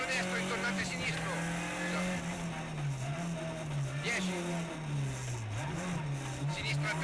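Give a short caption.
Rally car engine heard from inside the cockpit, revving up and falling back again and again through gear changes and lifts.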